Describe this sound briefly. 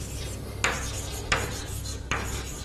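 Chalk writing on a blackboard: a handful of short, faint scratches and taps as letters are written.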